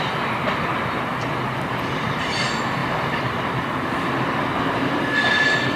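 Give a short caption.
Passenger coaches rolling slowly through yard tracks with a steady rumble.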